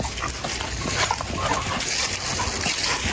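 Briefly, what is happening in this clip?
Two dogs play-fighting, biting and tussling with each other in play, over a steady low rumble.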